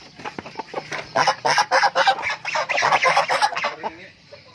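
A flock of chickens in a pen clucking and squawking, a dense run of short harsh calls that thins out near the end.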